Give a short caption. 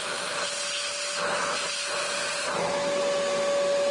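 Shop vacuum running steadily, its narrow nozzle sucking loose coffee grounds out of a coffee grinder's burr chamber.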